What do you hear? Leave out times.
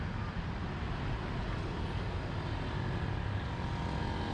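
Road traffic: cars and motorcycles driving past, a steady low rumble of engines and tyres.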